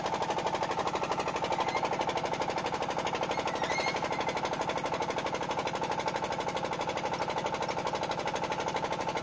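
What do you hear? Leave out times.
Small engine of a portable borehole drilling rig running steadily, with a fast, even knocking beat.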